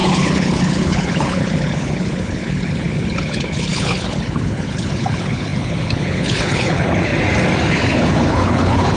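Steady low mechanical rumble under an even haze of outdoor noise, with a few faint clicks.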